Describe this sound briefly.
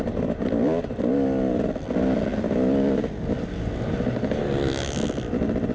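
Motocross bike engine heard from the rider's helmet, revving up and down as the rider opens and shuts the throttle around the track.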